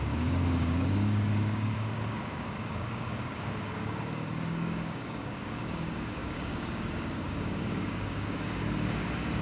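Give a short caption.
John Deere self-propelled forage harvester chopping corn for silage, its engine and cutterhead running loud and steady with a thin steady whine, alongside a truck's engine. Engine pitch rises and falls several times.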